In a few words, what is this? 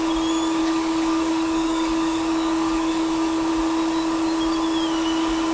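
hot air station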